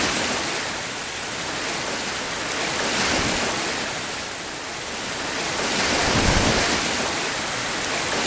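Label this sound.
sea waves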